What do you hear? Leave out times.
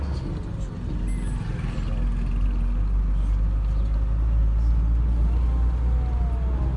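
Loaded truck's engine droning steadily inside the cab while driving, with road noise.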